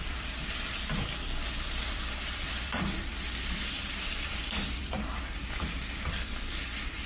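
Strips of boneless chicken thigh sizzling steadily in hot olive oil in a pan as they brown, with a few sharp clicks about two and a half and four and a half seconds in.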